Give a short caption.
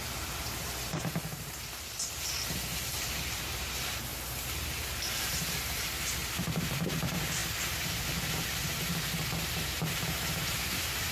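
Ground turkey sizzling steadily in a hot frying pan as it browns, with wooden spatulas knocking and scraping against the pan as the meat is stirred and broken apart.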